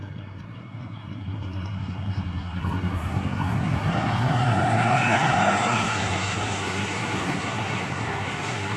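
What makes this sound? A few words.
train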